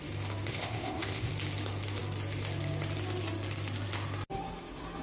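White rice in oil crackling and sizzling in a nonstick frying pan, with a steady low hum underneath. The sizzle cuts off abruptly near the end, leaving only a fainter hiss.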